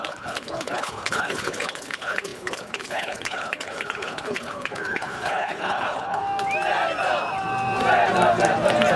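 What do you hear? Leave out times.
A group of footballers shouting and chanting together in a victory huddle after a cup-final win, with many voices at once and sharp claps throughout.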